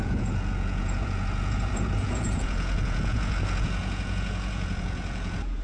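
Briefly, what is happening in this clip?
Engine of an open-sided passenger truck running as it drives along a dirt road.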